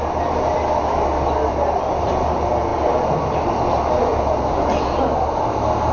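An ice resurfacer's engine running with a steady low drone, mixed with the hum of the rink.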